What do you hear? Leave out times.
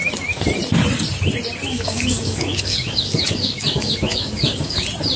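A small bird chirping outdoors: a brief twitter.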